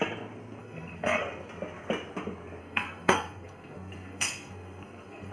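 Steel ladle clinking and knocking against a pan while stirring thick chickpea gravy, with about eight sharp, irregular clinks.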